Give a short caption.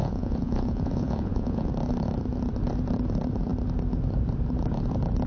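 Car driving at steady speed, heard inside the cabin: continuous tyre and road rumble with a steady low engine hum.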